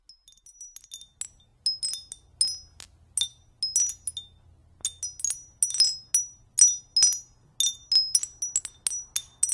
After 12 years it was time to contribute to this wonderful website. Some recordings of my mother's wind chimes.
They are wooden, metal, or glass and i recorded them with a sm7b, focusrite preamp. unedited and unprocessed, though trimmed.
I'll try to record them all.
knock, unprocessed, wind-chime, metal, windchime